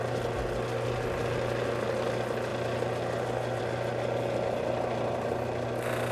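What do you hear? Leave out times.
Electric power strop running with a steady motor hum.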